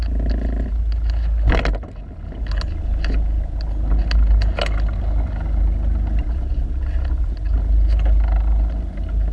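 Steady low rumble on a sport-fishing boat, the boat's engine and wind on the microphone, with scattered sharp knocks and clicks on deck; the loudest knock comes about one and a half seconds in.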